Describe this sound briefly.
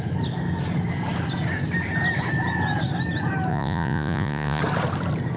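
Small waves washing and trickling over rounded beach stones.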